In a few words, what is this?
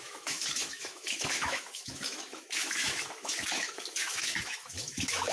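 footsteps in water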